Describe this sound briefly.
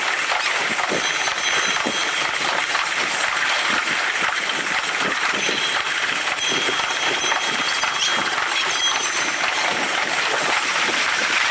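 Running noise of a train heard on board as it rolls along jointed track: a steady rumble and rattle with small knocks. A thin high squeal comes and goes a few times.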